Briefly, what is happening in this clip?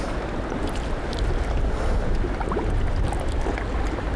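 Wind buffeting the microphone as a steady low rumble, with choppy reservoir water lapping and a few faint clicks of a fish being handled and unhooked.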